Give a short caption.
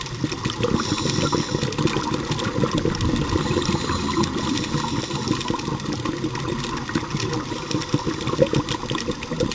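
Scuba diver breathing through a regulator underwater: a hiss on each inhalation and a low rush of bubbles on each exhalation, several breaths in turn. Throughout there is a steady crackle of clicks and rattles from nearby lobsters.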